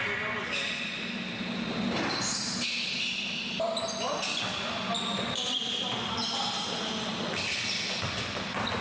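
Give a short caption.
Basketball game in a large gym: a ball bouncing on the court amid players' shouts and calls.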